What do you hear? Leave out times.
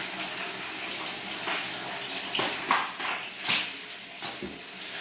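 Wet cleaning of a tiled floor with a long-handled tool: a steady watery wash with frequent sharp knocks and clacks.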